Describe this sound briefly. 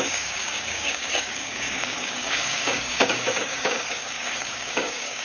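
Onions, green chillies and pieces of fish fat sizzling in oil in an iron karahi.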